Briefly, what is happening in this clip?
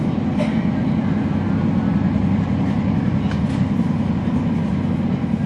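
Rear-cabin sound of a NABI 416.15 transit bus running: a steady, loud low drone from its Cummins ISL9 diesel and ZF Ecolife six-speed automatic transmission, the transmission making most of the noise.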